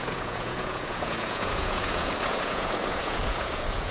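Small outboard motor pushing an inflatable dinghy at planing speed, heard under a steady rush of wind and water, growing slightly louder as the dinghy nears.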